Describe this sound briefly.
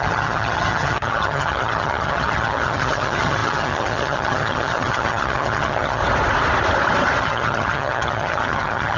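Steady rushing noise like running water.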